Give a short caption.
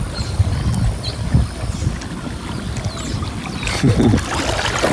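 Water rippling and lapping gently around an inner tube drifting slowly down a shallow river, with a low rumble of wind on the microphone.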